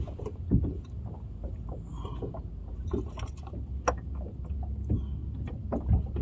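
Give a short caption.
Scattered knocks and clatter from a bass boat's livewell as the lid is opened and hands reach into the tank after the fish. A low steady rumble runs underneath.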